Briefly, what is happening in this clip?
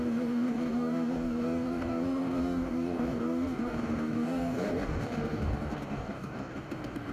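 Dirt bike engine running at a steady pitch.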